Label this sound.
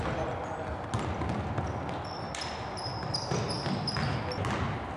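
scoreboard buzzer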